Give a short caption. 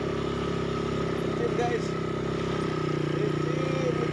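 Small ATV engine running steadily at a fairly even speed as the quad is ridden, with short, rising-and-falling voice sounds over it now and then.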